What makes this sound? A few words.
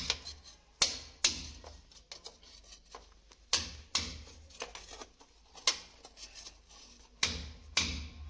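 hammer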